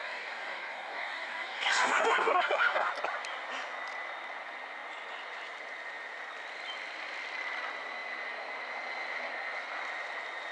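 Steady high whine of the Ocean Queen 2 RC speedboat's water-cooled electric motors as it runs across the water. About one and a half seconds in, a loud crackling burst lasting just over a second rises above the whine.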